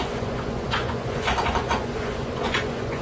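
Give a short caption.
Irregular light clicks, some single and some in quick runs, over a steady low hum.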